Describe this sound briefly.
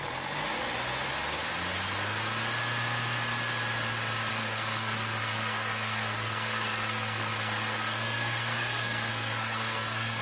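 A 1971 International Scout 800B's engine running.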